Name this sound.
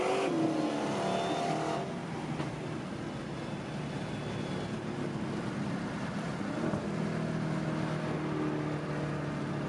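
car engine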